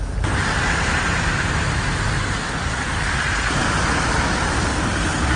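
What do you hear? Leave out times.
Street traffic.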